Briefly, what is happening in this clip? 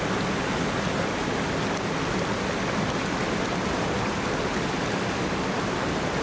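Water rushing over rocks in a stream and waterfall: a loud, steady hiss without a break.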